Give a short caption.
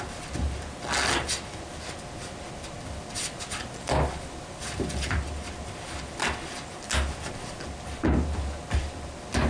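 A deck of playing cards being shuffled and cut by hand over a cloth close-up mat.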